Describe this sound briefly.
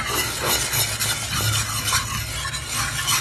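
Metal wire whisk stirring briskly through a thin yogurt sauce in a metal pan, the wires scraping on the pan.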